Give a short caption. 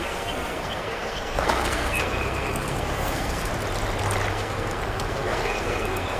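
Steady rush of a spring-fed trout stream flowing around a wading angler, with a low rumble underneath.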